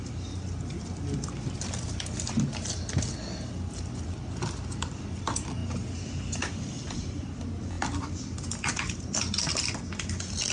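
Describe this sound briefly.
Hands squishing and stretching a large lump of pink slime, giving irregular sticky clicks and small pops as it folds and pulls apart.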